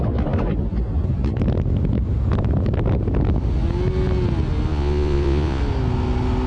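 Motorcycle engine running at road speed, with heavy wind buffeting on the microphone. From about three and a half seconds in, the engine's tone comes through clearly and shifts in pitch, dropping about five and a half seconds in.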